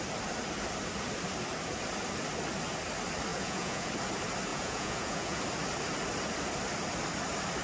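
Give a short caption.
Creek in high flow rushing down stepped rock ledges in white-water cascades.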